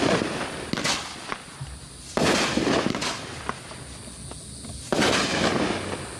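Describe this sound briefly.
Great Grizzly 'Double Down' 18-shot finale repeater cake firing.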